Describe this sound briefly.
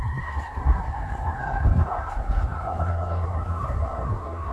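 Fire engine sirens.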